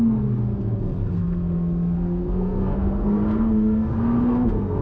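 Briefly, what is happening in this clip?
Ferrari Roma's twin-turbo V8 heard from inside the cabin, driven hard: the engine note climbs in pitch under acceleration and drops back sharply several times, with steady stretches between.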